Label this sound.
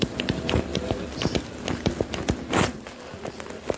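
stylus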